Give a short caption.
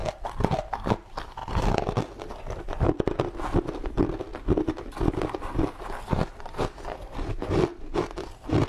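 Ice chunks crunched and chewed close to the microphone: a dense, irregular run of sharp cracks from bites and chewing.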